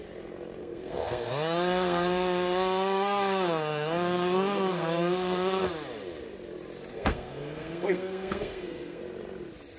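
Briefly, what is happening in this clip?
Chainsaw cutting through a tree trunk.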